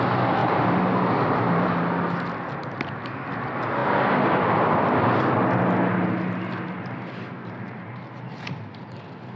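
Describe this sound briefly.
A car passing by outside.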